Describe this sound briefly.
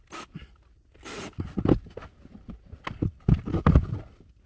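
Irregular knocks and clatter as a cordless drill and wooden panels are handled inside a wooden cupboard.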